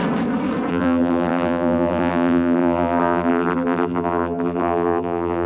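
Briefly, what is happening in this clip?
Panavia Tornado jet flying a low pass with its landing gear down, the noise of its twin RB199 turbofans.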